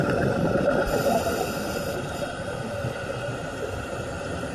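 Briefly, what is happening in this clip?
Underwater sound picked up by a diver's camera.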